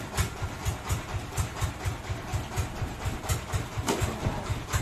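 Sawmill engine idling, a steady, even beat of low thumps about three a second.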